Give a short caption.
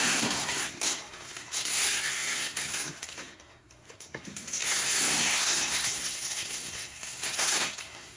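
Gift wrapping paper being torn and crumpled off a box, in irregular bursts of ripping and crinkling.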